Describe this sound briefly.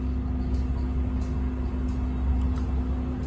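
Sheffield Supertram light-rail tram heard from inside the passenger saloon while running along street track: a steady low rumble with a constant hum.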